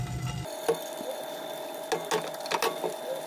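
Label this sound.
chopsticks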